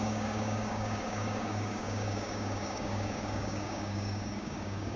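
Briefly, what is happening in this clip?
Two military helicopters flying low overhead, their rotors giving a steady, evenly pulsing low drone.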